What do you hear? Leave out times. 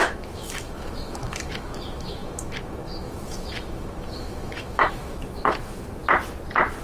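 Shoemaker tapping on a shoe with a small hand tool at the workbench.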